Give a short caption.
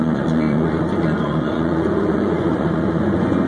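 Snowcat grooming a ski run: its diesel engine runs steadily under load, a constant low drone with a few steady hum tones.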